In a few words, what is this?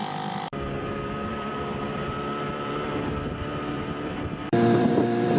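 outboard motor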